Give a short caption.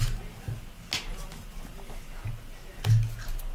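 Trading cards being handled and set down on a counter: soft clicks and rustles.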